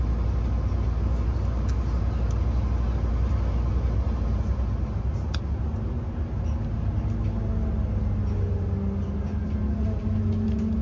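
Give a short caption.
Scania N230UD OmniCity bus's five-cylinder diesel engine running under way, heard from inside the bus.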